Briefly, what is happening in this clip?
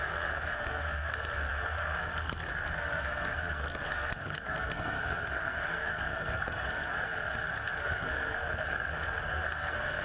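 IMCA Modified dirt-track race car's V8 engine running hard at racing speed, heard from inside the cockpit as a loud, steady drone, with a few sharp clicks scattered through.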